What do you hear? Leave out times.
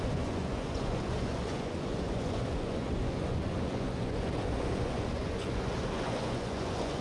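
Steady rush of surf and wind buffeting the microphone at the inlet, with a low hum of boat engines underneath.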